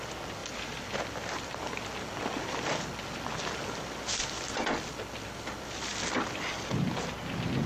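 A burning wagon crackling and hissing steadily, with a few sharp knocks and clatters near the middle.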